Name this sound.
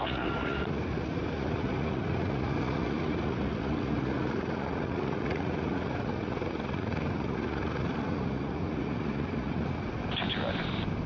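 helicopter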